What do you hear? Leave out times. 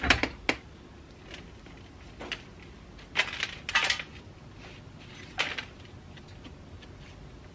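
Hands working on the mud-caked stator housing of an old Frigidaire motor.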